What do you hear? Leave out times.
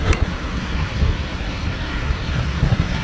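Wind buffeting the camera microphone: a rough, rumbling noise that swells and dips in gusts.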